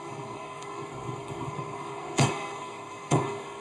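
Computer keyboard being typed on: faint key taps at first, then three sharp, louder key strikes in the second half, the first the loudest.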